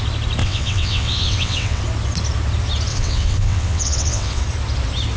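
Small birds chirping, with a quick trill near the start and a few short calls later, over a steady low rumble.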